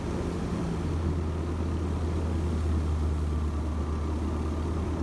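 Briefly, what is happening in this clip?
Tractor-driven wheat thresher running steadily under load.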